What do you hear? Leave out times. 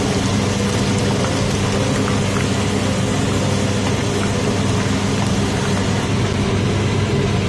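Floured diced liver pieces deep-frying in hot oil in a pan, a steady dense sizzle, with a steady low hum beneath it.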